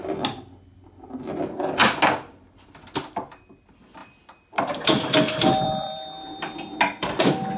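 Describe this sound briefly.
A 1978 Gottlieb Sinbad electromechanical pinball machine in play. Its scoring bells ring in quick runs among sharp mechanical clacks, in bursts broken by two brief lulls.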